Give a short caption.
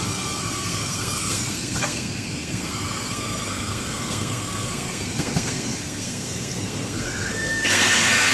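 Four-head corner crimping machine for aluminium window frames at work: motor whines that switch on and off, scattered knocks and clanks of the heads, and several loud hisses of air.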